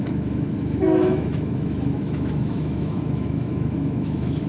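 Passenger train running along the tracks, its steady low rumble heard from inside the carriage. About a second in, a short horn blast sounds briefly above it.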